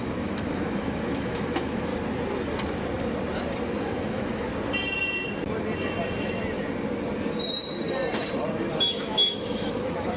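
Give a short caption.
Busy street ambience: a steady wash of traffic and voices.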